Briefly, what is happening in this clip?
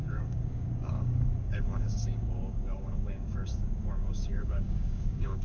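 Steady low rumble of road and engine noise inside the cab of a moving Chevy Silverado Trail Boss pickup, with faint talk over it.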